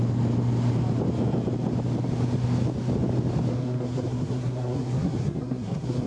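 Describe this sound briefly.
A tow boat's motor running at steady throttle, pulling a water-skier, with a low steady hum over rushing water and wind buffeting the microphone.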